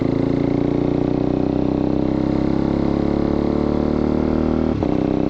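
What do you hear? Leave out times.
KTM RC 390's single-cylinder engine through an Akrapovic full-system exhaust, pulling hard up through the gears.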